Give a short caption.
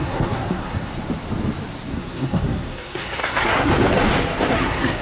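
Storm wind and heavy rain.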